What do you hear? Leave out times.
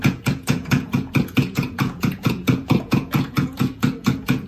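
Spoon beating eggs in a plastic bowl: a rapid, even rhythm of taps against the bowl.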